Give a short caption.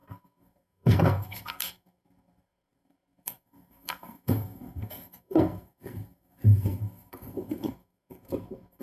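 Irregular knocks, taps and rustles of hands handling a plastic foosball goal piece against a fibreboard panel and picking up a cordless drill.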